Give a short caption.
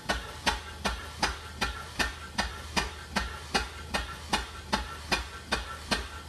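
Early vertical steam engine running on compressed air.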